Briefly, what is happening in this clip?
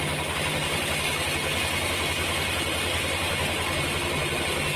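Large sawmill band saw running steadily, its blade ripping lengthwise through a huge trembesi (rain tree) log in one even, unbroken machine drone.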